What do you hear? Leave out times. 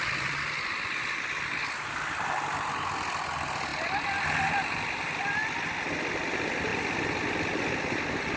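Diesel tractor engines working hard under load while one tractor tows another out of deep mud.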